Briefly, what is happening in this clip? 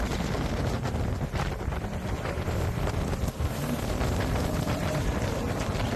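Jet boat running at speed up a river: steady engine and water-jet noise mixed with heavy wind buffeting on the microphone from the open boat.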